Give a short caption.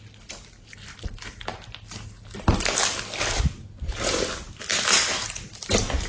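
Hands kneading, squeezing and stretching a large clear slime packed with floam foam beads: crackling, crunching squishes in irregular bursts, with a few short pauses.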